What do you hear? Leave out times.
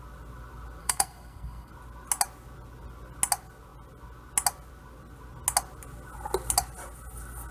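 A small 5-volt relay module clicking as a 555 timer pulses it, each pulse a quick double click; each one pulls the CB radio's channel-up line low to step the channel, making a home-made scan.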